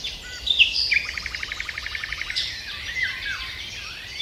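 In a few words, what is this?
songbird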